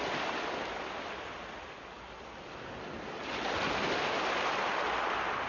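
Rushing of sea water and wind aboard a sailboat, swelling about half a second in and again more strongly from about three and a half seconds in.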